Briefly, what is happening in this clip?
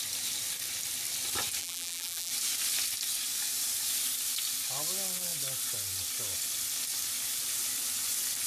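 Slices of pork belly sizzling steadily in a frying pan over a gas flame.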